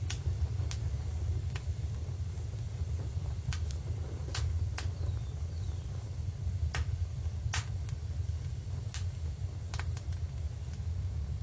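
Wood fire crackling: about a dozen sharp, irregular pops and cracks over a steady low rumble.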